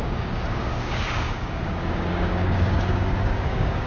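Moving car's steady engine and road rumble, with a low engine hum that grows a little louder about halfway through.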